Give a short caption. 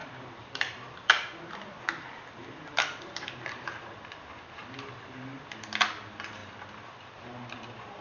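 Light clicks and ticks of a piercing tool and fingertips working die-cut cardstock, easing the cut pieces out. The ticks come scattered and irregular.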